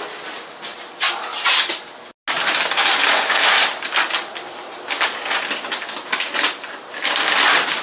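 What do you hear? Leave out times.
Plastic masking sheeting and masking paper crinkling and rustling in irregular bursts as they are handled and pressed down over a car body being masked for paint.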